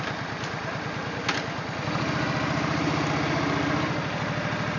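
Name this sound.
engine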